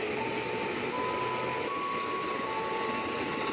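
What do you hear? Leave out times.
A twelve-car JR 205 series electric commuter train running past on the rails, with steady wheel and rail noise the whole time.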